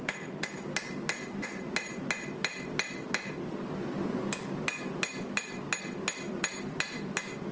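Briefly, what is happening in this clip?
Hand hammer striking a red-hot 1095 steel knife blank on an anvil, forging the blade.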